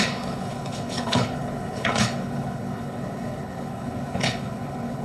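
Tarot cards handled on a table: four short sharp clicks, spaced irregularly, over a steady low hum.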